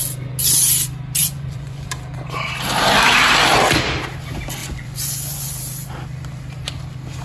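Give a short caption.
Aerosol silicone lubricant hissing onto a sliding screen door's bottom track in short bursts, with rubbing and scraping as the screen door is worked along the track.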